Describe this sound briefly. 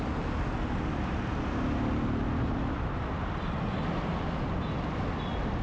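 Steady rush of wind and road noise from riding a two-wheeler through city traffic, with engine hum from the surrounding vehicles.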